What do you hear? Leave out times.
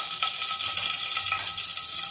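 Mustard seeds, cumin and fenugreek crackling and sizzling in hot oil, with dried Byadgi chillies just added and frying: an Indian tempering (tadka). The crackling is steady, with a few sharper pops and clicks.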